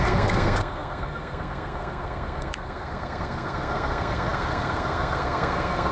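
Loud road and engine noise from a truck passing close by, cutting off abruptly under a second in. A quieter, steady vehicle engine hum with a faint whine follows and slowly grows louder, with a single click near the middle.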